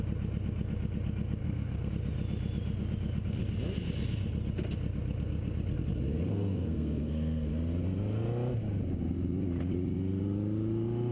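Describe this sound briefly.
Suzuki GS850's air-cooled inline-four engine idling steadily at a stop.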